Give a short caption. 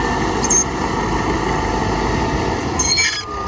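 Heavy diesel construction machinery running steadily.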